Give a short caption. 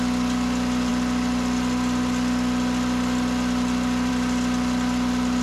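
Harbor Freight chipper shredder's Predator 212cc single-cylinder four-stroke engine running steadily while shredding cardboard.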